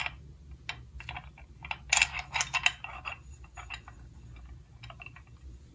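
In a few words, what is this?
metal parts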